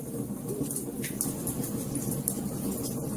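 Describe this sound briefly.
Fire crackling: scattered sharp pops over a steady low hum.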